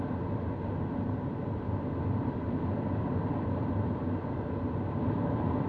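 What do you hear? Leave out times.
Steady rush of air around a sailplane cockpit in gliding flight.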